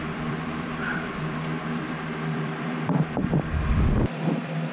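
Oil filter cap wrench on a quarter-inch ratchet being fitted and worked against a stuck oil filter: rubbing and a few sharp knocks about three seconds in, with low handling rumble that stops suddenly near the end. Under it runs a steady mechanical hum; the filter does not turn.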